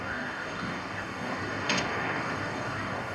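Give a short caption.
Railway signal box block bell rung several times in quick strokes, each ring lingering.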